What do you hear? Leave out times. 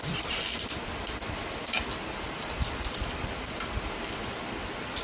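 Cooked crab shells cracking and snapping as they are broken apart and picked by hand.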